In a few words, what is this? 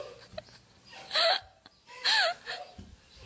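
woman's voice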